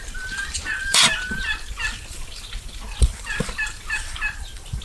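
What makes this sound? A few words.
rooster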